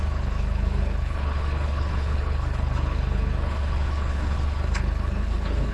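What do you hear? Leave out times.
Diesel engine of a wheel loader running steadily, heard from inside its cab.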